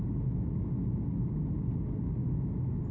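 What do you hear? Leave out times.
Steady cabin noise inside a Boeing 737 airliner during its descent: engine and airflow noise as a constant low rumble, with a faint steady whine above it.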